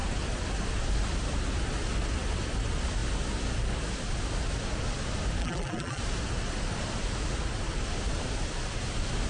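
Steady, unbroken rush of a tall waterfall pouring into its plunge pool.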